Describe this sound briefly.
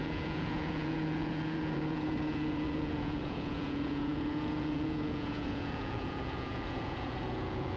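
Snowmobile engine idling steadily.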